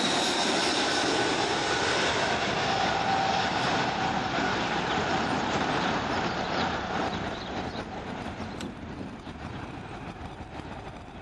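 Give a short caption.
Jet engines of an Airbus A320-family airliner on landing approach, passing low overhead.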